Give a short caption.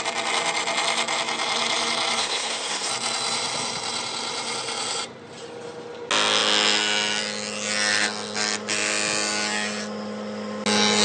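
Woodworking tools on wood in several short cuts.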